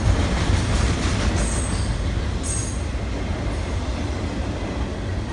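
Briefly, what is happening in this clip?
Double-stack intermodal freight cars of a BNSF train rolling past, a steady low rumble of steel wheels on the rails. A few brief high squeals from the wheels cut in at intervals.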